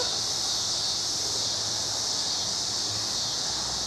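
Steady high-pitched buzzing drone of insects in summer vegetation, with a couple of faint short chirps near the start.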